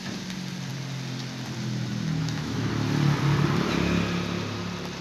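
Fried rice sizzling in a hot wok, with a motor vehicle's engine running close by that grows louder about three seconds in and then eases off.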